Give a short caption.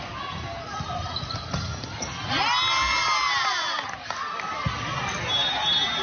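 Live game sound of an indoor volleyball rally: the ball slapping off hands and arms, with players' shouted calls.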